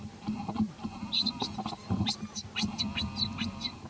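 Baby monkey crying: a run of repeated high-pitched squealing calls starting about one and a half seconds in, over soft rustling and thumps of movement.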